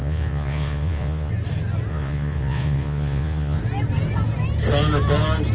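Engines of demolition derby cars running in a loud, steady low drone, with crowd chatter over it. A voice comes in clearly near the end.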